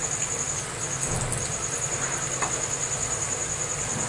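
Onion pakoras sizzling steadily as they deep-fry in hot oil, on their first light fry, with faint crackles. A steady high-pitched tone, like an insect's trill, runs under it, breaking off briefly about a second in.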